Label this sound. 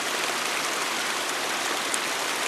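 stream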